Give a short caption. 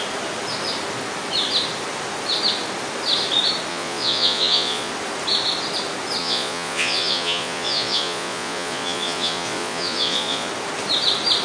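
Baby chicks peeping: many short, high chirps in quick runs with brief gaps between them.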